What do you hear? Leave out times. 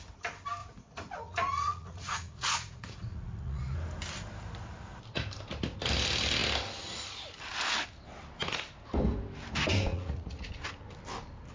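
Hydraulic floor jack being worked under an SUV's front end: a run of irregular metal clicks, knocks and short squeaks as the vehicle is raised.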